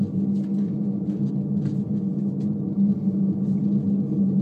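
Steady low roar of gas burning at a ruptured gas pipeline, the escaping gas jet feeding a huge fire. A few faint clicks sit over it.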